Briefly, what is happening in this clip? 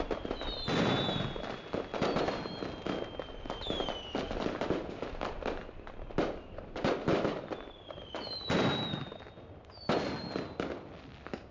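Dense fireworks display.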